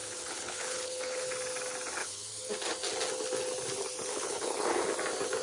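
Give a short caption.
Aeroswift vacuum cleaner running with a steady motor whine and rushing air, crackling and popping with many small clicks as it sucks up crunchy debris.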